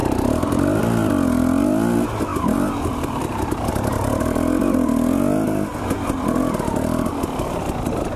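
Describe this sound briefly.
Dirt bike engine running on a trail ride, its revs rising and falling with the throttle.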